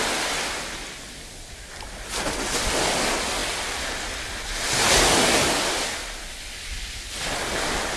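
Sea surf washing on a beach in rising and falling swells, with wind buffeting the microphone.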